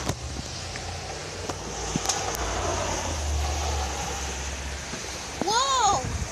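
Wind buffeting the phone's microphone: a low rumble that swells about three to five seconds in, with a few handling knocks. A child gives a short high vocal exclamation about six seconds in.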